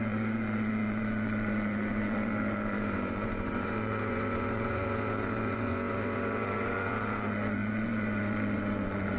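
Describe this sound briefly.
Onboard sound of a vintage heavyweight production motorcycle's engine racing at steady high revs.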